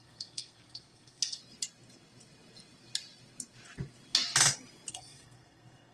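Scattered light clicks and two short rustling bursts, the louder one about four and a half seconds in: handling noise from the camera being set up and a computer mouse being clicked at a desk.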